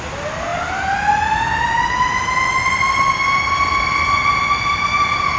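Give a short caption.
Fire engine siren wailing on an emergency run.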